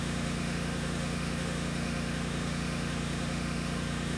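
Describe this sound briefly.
Small gasoline engine of a Yamaha PowerStroke 3100 PSI pressure washer running steadily.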